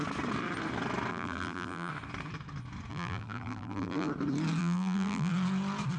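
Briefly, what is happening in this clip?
Rally car engines run flat out past the microphone.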